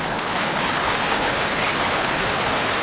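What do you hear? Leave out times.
Heavy rain falling steadily.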